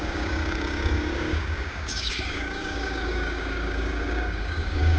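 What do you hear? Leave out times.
Go-kart engines running, their pitch rising and falling slowly with the throttle.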